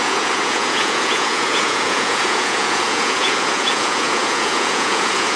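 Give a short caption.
Water pouring steadily out of a concrete dam outlet and churning into the pool below: a constant, unbroken rush.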